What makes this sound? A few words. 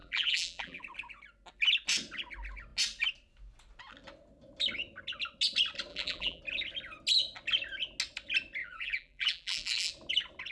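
budgie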